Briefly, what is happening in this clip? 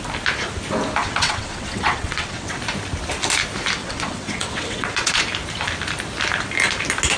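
Several cats eating dry kibble from bowls: faint, irregular crunching and clicking.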